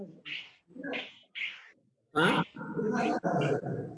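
Dry-erase marker squeaking on a whiteboard in a few short strokes while characters are written, followed about halfway through by a man's loud spoken "haan?".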